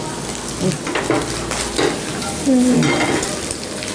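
Fried chicken pieces sizzling in a frying pan as they are stir-fried with a metal spatula. The spatula knocks and scrapes against the pan several times, loudest about two seconds in.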